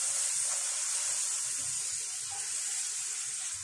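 Luchi deep-frying in hot oil in a pan: a steady high sizzle as the dough puffs up.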